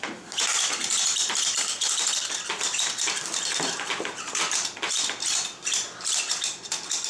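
Plastic toys and packaging clattering and crinkling in a basket as a toddler rummages through it: a dense run of small clicks and rustles, starting about half a second in.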